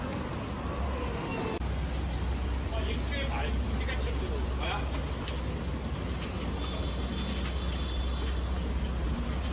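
City street traffic with a vehicle engine running close by: a steady low rumble that swells about one and a half seconds in and holds, with passers-by talking over it.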